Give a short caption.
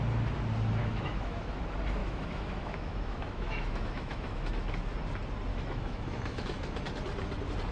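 A Hong Kong double-decker tram passing close by on its rails.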